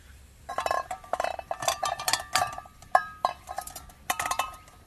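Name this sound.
cookware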